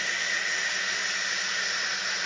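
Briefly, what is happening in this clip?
Homemade saltpeter-and-sugar rocket motor burning in a static test firing: a steady, loud rushing hiss with a faint whistle that slowly falls in pitch.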